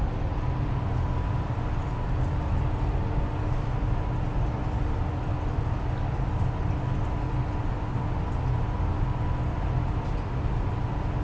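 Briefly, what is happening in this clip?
Steady low hum of running aquarium equipment, such as filters and air pumps, with a faint constant whine above it.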